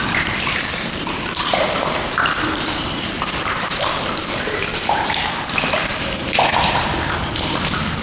Differdange, Luxembourg - Soft rain
A soft rain in an underground mine. This is a quiet ambience.